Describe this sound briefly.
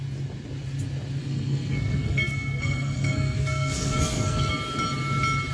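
A train running past.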